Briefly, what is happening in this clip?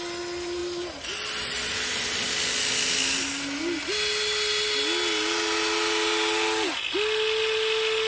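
Huina 1594 RC excavator's electric motors whining as the boom, arm and bucket move in turn.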